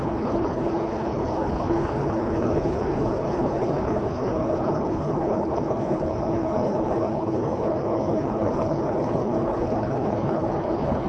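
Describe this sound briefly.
Inside an F-16 fighter's cockpit during display manoeuvres: a loud, steady rush of airflow and Pratt & Whitney F100 turbofan noise.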